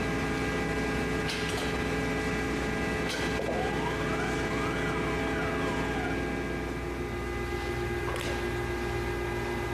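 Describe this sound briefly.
Roper Whitney CNC autobrake folder running: a steady hum of several tones, with motor whines that rise and fall several times and occasional clicks as the backgauge and bending beam are driven to new positions.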